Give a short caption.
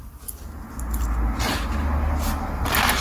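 Handling noise: scattered light clicks from a metal watch bracelet being moved.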